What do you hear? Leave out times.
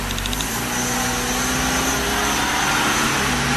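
A motor vehicle passing on the street.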